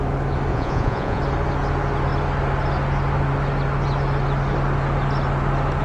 Berlin: Vermessungspunkt Maybachufer / Bürknerstraße - Klangvermessung Kreuzkölln ::: 02.03.2011 ::: 09:47